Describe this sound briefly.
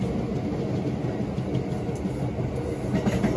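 Bombardier R179 subway car running steadily along the track: a loud, even rumble of wheels on rail.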